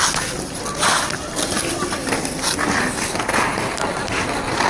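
Inline skates rolling over an asphalt road: a steady low rumble with a few sharp clicks scattered through it. Faint voices are in the background.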